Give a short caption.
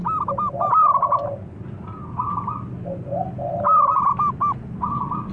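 Zebra doves (perkutut) cooing.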